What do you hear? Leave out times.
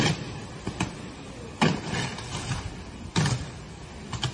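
Hurricane wind and rain with about five sharp cracks and pops, from power lines arcing in showers of sparks.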